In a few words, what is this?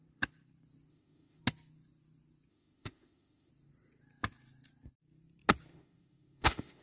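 knocking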